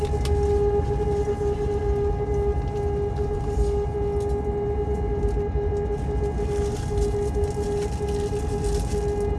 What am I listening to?
Sound effects > Other mechanisms, engines, machines
Bus noises
Coach trip sound of screeching breaks?
Bus, coach, driving, breaks, Screeching, drive